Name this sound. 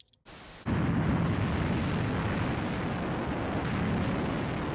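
jet engine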